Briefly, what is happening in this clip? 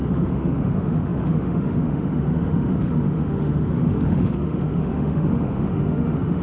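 Car engine and tyre noise heard from inside the cabin while driving at a steady pace, a constant low rumble with a handful of brief clicks or knocks now and then.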